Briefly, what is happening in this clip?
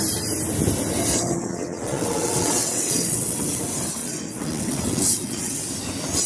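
Double-stack container train rolling past close by: a steady rumble of steel wheels on rail, with clicks over the rail joints and thin high wheel squeals now and then.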